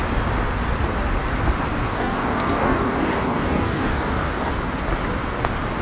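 Steady outdoor city ambience: a continuous low rumble of street traffic.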